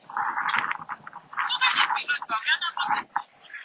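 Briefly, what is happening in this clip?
People's voices in a walking crowd, coming in three loud bursts of talk with short pauses between, the last one high and wavering.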